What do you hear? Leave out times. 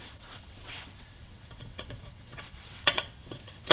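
Socket and breaker bar clinking against the lug nuts of a steel wheel as the nuts are tightened one by one: a few scattered sharp metal clicks between quiet stretches.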